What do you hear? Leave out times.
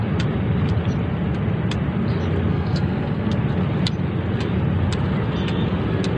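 Wind buffeting the microphone: a loud, steady low rumble that flickers constantly.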